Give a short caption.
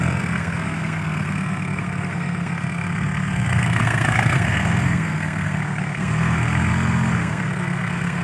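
Engine of a homemade farm truck running steadily while the truck is stuck in deep mud.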